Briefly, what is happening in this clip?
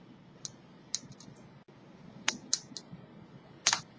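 A hand-held steel dental curette clicking and scraping against a tooth as it works off calculus.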